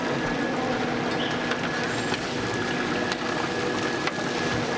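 Stir-fry station over a big open fire: a steady roar and hum, with scattered sharp clicks of metal spatulas scraping and tapping the warped pizza-pan tray.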